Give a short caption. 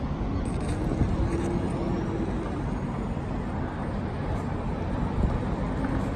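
A San Diego MTS light-rail car moving slowly out of the yard, its rumble mixed with steady road traffic noise.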